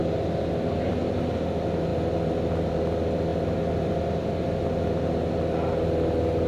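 A single-engine light aircraft's engine and propeller running steadily in flight, heard inside the cockpit as an even, unchanging drone.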